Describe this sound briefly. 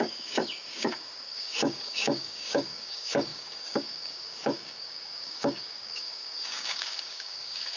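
Chopping strokes on wood.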